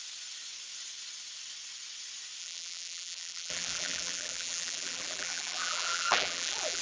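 High-pressure waterjet cutter's jet hissing steadily, turning suddenly louder about three seconds in as it punches through the skateboard deck. A single sharp crack comes about six seconds in, followed by brief whistling glides.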